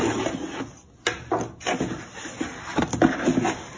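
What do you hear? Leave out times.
A cardboard shipping box and its paperwork being handled: irregular rustling, rubbing and scraping, with a few sharp knocks.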